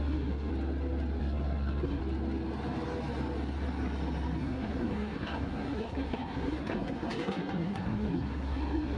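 Hitachi hydraulic excavator's diesel engine running steadily as the machine swings and dumps a bucket of soil into a dump truck. A few knocks come about five and a half to seven and a half seconds in as the soil drops into the truck bed.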